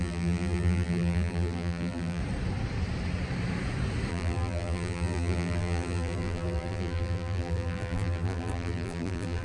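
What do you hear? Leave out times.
An engine running steadily at idle, a low even hum.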